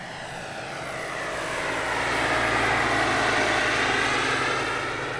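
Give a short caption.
Jakadofsky Pro 5000 model gas turbine and rotor of a 2.5 m scale RC Bell 412 helicopter in flight: a steady high turbine whine under rotor noise.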